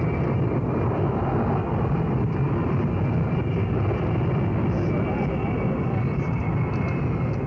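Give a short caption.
Twin turbofan engines of a Beriev A-40 Albatros jet amphibian running at high power as it speeds across the water: a steady rushing noise with a thin, high, even whine.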